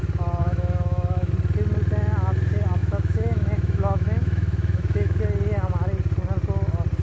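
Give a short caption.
Motorcycle engine running steadily while riding.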